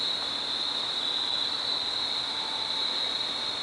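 Crickets chirring in a steady, high-pitched chorus.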